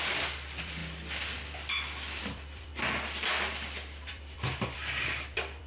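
Plastic bin liner rustling and crinkling as it is fitted into a pedal bin, with a few sharp knocks as the bin's top is handled and set back on, the loudest a little before five seconds in.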